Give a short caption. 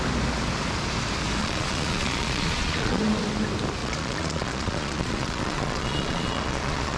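Heavy monsoon rain falling on a road, a steady loud hiss throughout.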